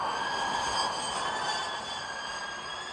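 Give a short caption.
Hyundai Veloster N ETCR electric race car driving past on the track: the high-pitched whine of its mid-mounted electric motor, rising slowly in pitch as it speeds up, over tyre and road noise.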